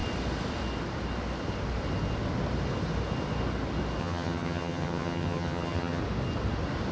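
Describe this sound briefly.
Steady outdoor noise of wind and rain, with a faint high-pitched whine running under it.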